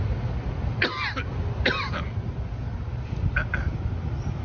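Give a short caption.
Steady car rumble.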